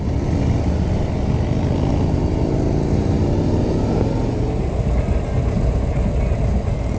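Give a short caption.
An air-cooled Harley-Davidson V-twin motorcycle engine running under way, heard from the rider's seat. Its pitch rises and falls in places as the bike changes speed.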